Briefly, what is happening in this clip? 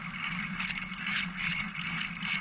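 Single-speed bicycle riding along a trail, heard through a camera mounted on its frame.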